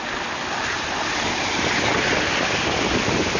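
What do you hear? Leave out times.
Heavy rain downpour, with cars driving past over the soaked road, their tyres swishing through the standing water and growing louder as a vehicle passes close.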